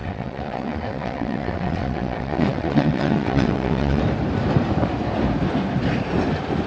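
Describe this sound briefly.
Vintage P Class electric tram 1497 approaching and passing close by on its track, its rumble on the rails growing louder as it nears.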